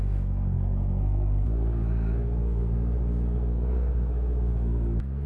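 A Honda inline-four motorcycle engine catches on a cold start and runs loud and steady at idle. Near the end the note drops, then begins to rise.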